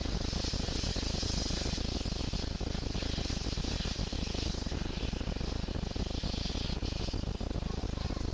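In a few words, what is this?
steam whistle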